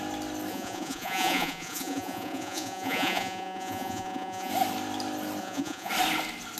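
Pick-and-place machine running: a steady motor hum at several pitches that stops twice for about a second, with a short hiss roughly every one and a half seconds.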